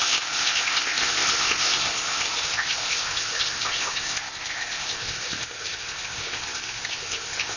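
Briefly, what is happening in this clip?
Cornflour-coated strips of king oyster mushroom frying in hot oil, a steady sizzle, while a metal fork stirs them.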